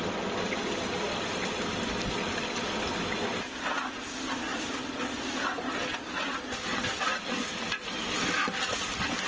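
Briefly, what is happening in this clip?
Spiced pulao broth boiling in a large aluminium pot, a steady bubbling, while a long metal ladle stirs it.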